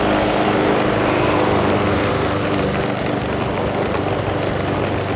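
Walk-behind gas lawn mower engine running steadily at working speed as the mower is pushed across the grass.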